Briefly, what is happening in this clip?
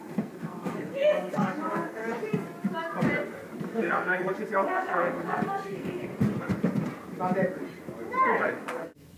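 Indistinct voices of people talking.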